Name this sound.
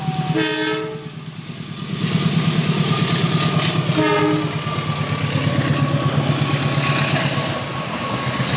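train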